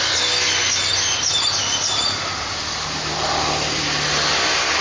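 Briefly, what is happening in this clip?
Outdoor background noise.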